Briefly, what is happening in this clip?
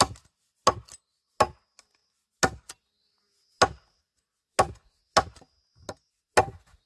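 A blade chopping into bamboo.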